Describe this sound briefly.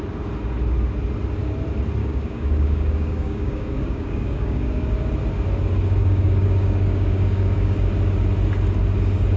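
DB Class 628 diesel multiple unit under way, heard inside the passenger saloon: a steady rumble of wheels on rail and the underfloor diesel engine.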